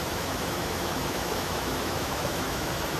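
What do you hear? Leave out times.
Rushing water of a rocky mountain creek, a steady even hiss.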